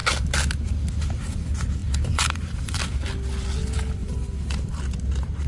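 Fresh sweet corn being husked by hand: green husk leaves torn and stripped off the ears in a series of short tearing rustles, with one sharp snap about two and a half seconds in.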